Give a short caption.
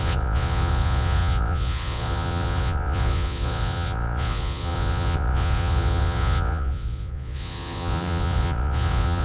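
Gravity-feed airbrush spraying gold paint at low air pressure, about 12 psi.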